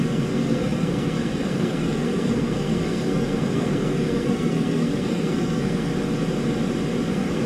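Steady low hum and rush of background machine noise, even throughout, with a faint steady tone above it.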